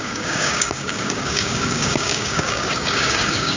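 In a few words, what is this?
outdoor ambience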